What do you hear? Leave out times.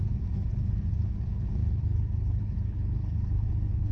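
Cessna 172 engine idling, heard from inside the cabin during the landing rollout: a steady low rumble.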